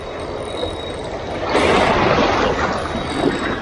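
Sea water washing and splashing over a shallow rocky shore, with a louder surge of water about two seconds in.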